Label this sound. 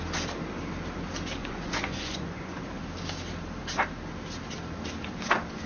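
book pages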